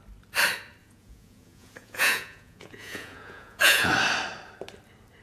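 A woman sobbing, in about four gasping, breathy sobs. The last, about four seconds in, is the longest and loudest.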